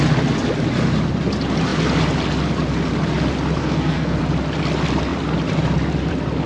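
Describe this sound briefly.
A boat's engine running steadily at speed, a low hum under the rush of water along the hull, with wind buffeting the microphone.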